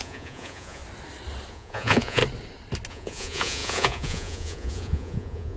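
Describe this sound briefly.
Handling sounds of a pickup's plastic glove box and its contents.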